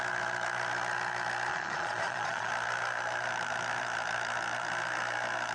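Small electric citrus juicer's motor running steadily, spinning the reamer while an orange half is pressed down onto it: an even whir with a low hum underneath.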